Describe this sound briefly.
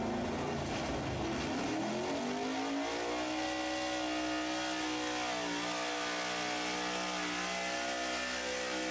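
Small-block gas V8 in a pulling truck, run at high revs under full load while it drags a weight-transfer sled.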